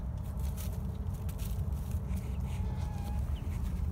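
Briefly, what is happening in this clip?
Young Buff and Lavender Orpington chickens clucking softly, with a few faint short calls, over a steady low rumble.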